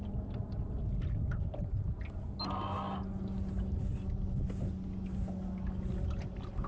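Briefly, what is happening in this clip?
Electric bow-mount trolling motor humming steadily with one low tone over a low rumble.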